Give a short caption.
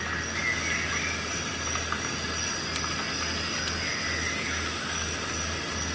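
Steady background hiss with a constant high-pitched whine and a low pulsing hum.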